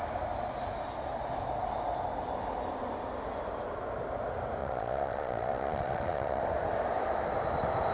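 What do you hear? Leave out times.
Airbus A330-302 jet engines, General Electric CF6-80E1 turbofans, roaring as the airliner lands and rolls out along the runway.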